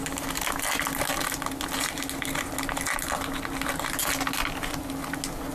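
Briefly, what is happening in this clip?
Pokémon trading cards and their foil booster wrapper being handled: irregular crinkling and soft clicks as the cards are slid one over another, over a faint steady hum.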